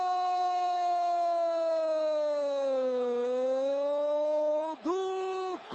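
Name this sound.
commentator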